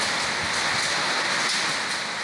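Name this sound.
rain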